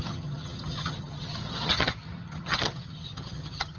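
Skateboard wheels rolling on concrete with a steady low rumble that fades about two seconds in, with sharp clacks of the board about two seconds in, again a moment later and near the end.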